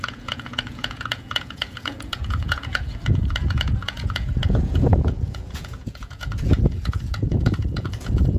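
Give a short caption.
Metal spoon stirring and scraping a slime mixture in a glass dish, with frequent small clicks of the spoon on the glass and repeated low thumps.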